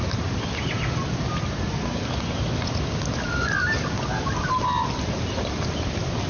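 A koala drinking from a squeezed cycling water bottle, making faint wet clicks over a low outdoor rumble. A couple of short bird chirps come about three and a half and four and a half seconds in.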